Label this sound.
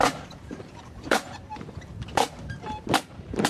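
drum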